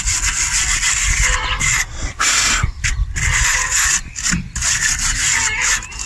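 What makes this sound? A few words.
wire brush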